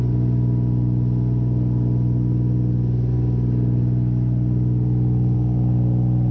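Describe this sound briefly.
Fishing boat's engines running steadily at cruising speed with water rushing past the hull.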